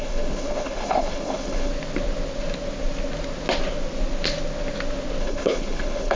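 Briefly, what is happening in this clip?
Small campfire crackling, with about half a dozen sharp pops scattered through.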